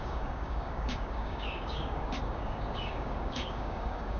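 Small birds chirping in short high notes, with sharp ticks about once a second, over a low steady outdoor rumble.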